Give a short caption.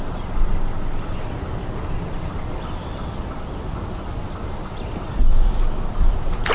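Steady high-pitched drone of insects.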